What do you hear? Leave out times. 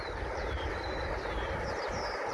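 Small birds chirping, a string of quick whistled notes that rise and fall, over a steady hiss of wind and distant surf with wind rumbling on the microphone.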